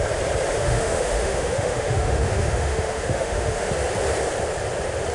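Steady rushing of a fast-flowing river, with gusts of wind rumbling on the microphone.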